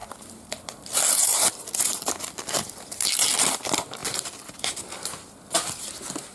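Thin paper sticker packets being torn open and the stickers inside handled: short bursts of tearing and crinkling paper, the loudest about half a second in and again a little past two and a half seconds in, with quieter rustling between.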